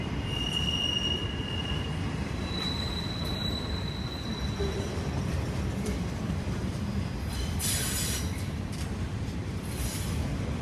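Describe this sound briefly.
Freight train of covered hoppers and boxcars rolling past close by, a steady rumble of wheels on rail.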